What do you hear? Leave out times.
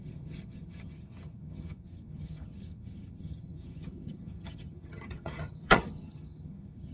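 Paintbrush rubbing undercoat onto a wooden table top in short scratchy strokes.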